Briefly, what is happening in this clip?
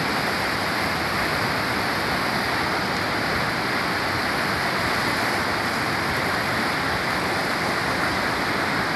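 Muddy, flood-swollen river running fast through rocky rapids: a steady rush of churning white water.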